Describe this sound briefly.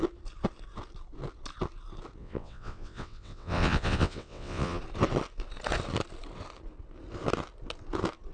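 Biting and chewing a frozen pink buckwheat ice cake.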